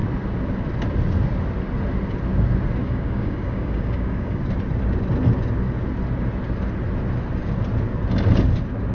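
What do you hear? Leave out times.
Steady road noise inside a car travelling at highway speed: a continuous low rumble of tyres and engine.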